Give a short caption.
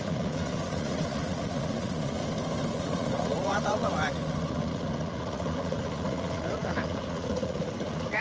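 Yanmar combine harvester's engine running steadily as it harvests rice through a flooded paddy, growing louder as it comes close. A few brief voices break in now and then.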